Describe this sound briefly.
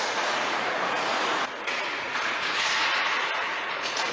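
Ice hockey play on the rink: skate blades scraping and carving the ice, with sharp stick and puck clacks.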